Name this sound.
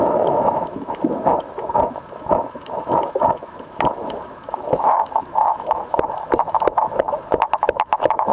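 diver bubbles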